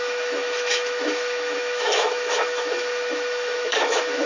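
Steady machine hum in a welding shop, with a few light knocks of handling at a steel welding table and one sharp clack about four seconds in.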